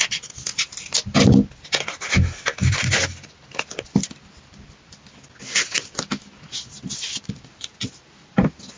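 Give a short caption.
Paper and tape-covered paper cut-outs being handled: irregular rustling, crinkling and light clicks as the pieces are picked up, folded and laid down, with a few soft knocks on the table.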